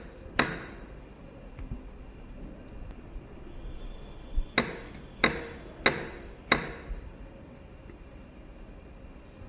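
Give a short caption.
Knocking on a door.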